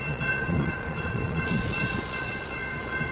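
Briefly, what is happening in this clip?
Railroad grade-crossing warning bell ringing steadily.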